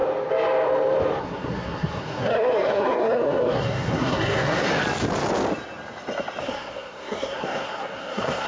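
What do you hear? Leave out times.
Metra F59PHI diesel locomotive sounding its horn in long blasts as the train approaches at speed.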